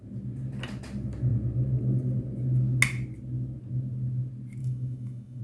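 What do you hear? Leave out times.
Three sharp clicks and a few fainter ticks from small packets of diamond-painting drills being handled and set down, over a steady low hum.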